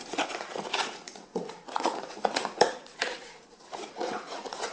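Hands handling cardboard packaging as a small box insert is opened and its card flaps pulled apart: scraping and a dense run of sharp clicks and taps.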